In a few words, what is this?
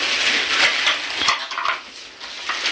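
birds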